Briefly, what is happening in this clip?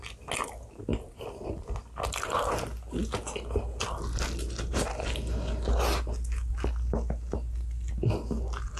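Close-miked biting and chewing of bacon potato pizza, with irregular crunches from the crust as it is bitten and chewed.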